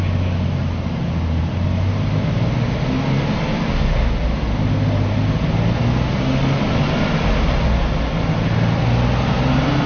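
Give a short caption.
Car engine running on a chassis dynamometer at a steady speed.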